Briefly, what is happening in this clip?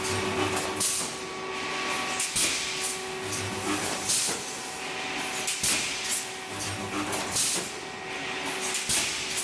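Pneumatic wire mesh welding machine cycling through welds: repeated clanks and hissing air.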